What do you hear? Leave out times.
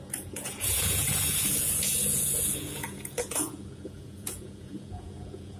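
Brother 814-2 industrial buttonhole sewing machine sewing buttonholes one after another.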